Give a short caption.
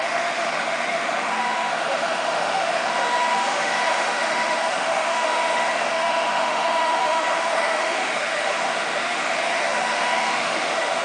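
Hand-held hair dryer blowing steadily, a whine running over the rush of air, aimed at the frame's fresh top coat of paint to dry it and bring out the crackle glaze.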